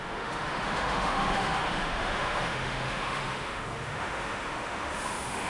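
Road traffic: a vehicle passing, a rushing noise that swells over the first second or so and then slowly fades.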